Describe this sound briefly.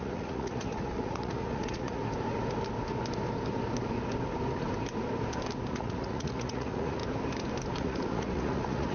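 Steady road and engine noise of a car driving, heard from inside the cabin. Many small, scattered ticks sound over it.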